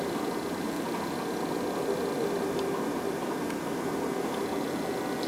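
Steady hum and hiss of background noise, like a fan or air-handling unit running, that starts suddenly at a cut and holds level throughout.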